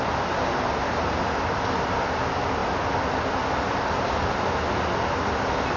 Sound effects > Other mechanisms, engines, machines
room tone metro mexico city